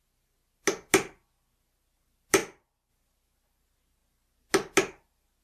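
Hammer tapping a brass punch to drive lead shot pellets into the unused lube holes of a lube-sizer sizing die, plugging them. Five sharp taps: a quick pair, a single tap, then another quick pair.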